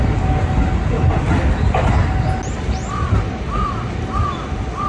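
E233-series electric train running slowly away along the tracks with a steady low rumble, two wheel knocks about a second and a half and two seconds in. A bird calls four times in the second half.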